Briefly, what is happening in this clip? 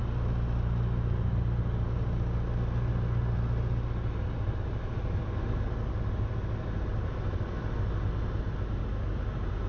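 Piper light aircraft's piston engine and propeller droning steadily, heard inside the cockpit on final approach.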